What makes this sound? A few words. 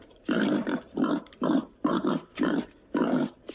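babirusa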